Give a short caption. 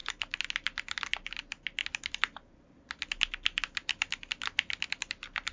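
Fast typing on an F1-8X custom mechanical keyboard with Krytox-lubed Moondrop linear switches, GMK keycaps and an aluminium plate.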